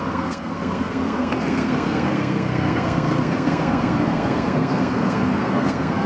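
A steady, loud low rumble of a running vehicle engine mixed with street traffic noise, with a few faint clicks.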